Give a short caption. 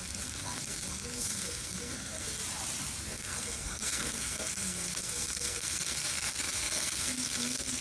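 Sausages and prawn skewers sizzling on a charcoal kettle grill: a steady hiss with a few sharp clicks and pops along the way.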